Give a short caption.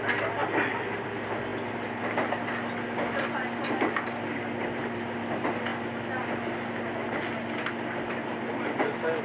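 Diesel railcar of the Echigo Tokimeki 'Setsugekka' resort train running at speed, heard from inside: a steady engine and running hum with scattered clicks of the wheels over the rail.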